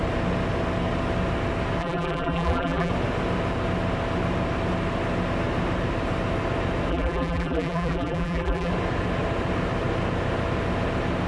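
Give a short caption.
Steady engine-room machinery noise aboard a ship: a constant loud hum with a few steady whining tones from running auxiliary machinery. The main diesel engine itself is stopped, its crankcase doors open for inspection.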